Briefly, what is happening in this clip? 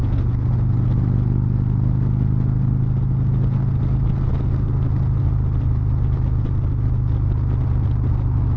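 Harley-Davidson Road Glide's V-twin running steadily at freeway cruising speed, under a constant rush of wind, picked up by a microphone on the rider's helmet.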